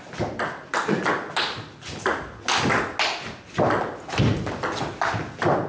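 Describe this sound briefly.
Table tennis rally.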